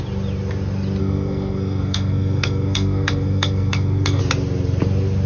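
Torque wrench clicking on the camshaft sprocket bolt of a Ford 302 small-block as the bolt is brought up to 45 ft-lb: a series of about eight sharp metallic clicks, roughly three a second, starting about one and a half seconds in.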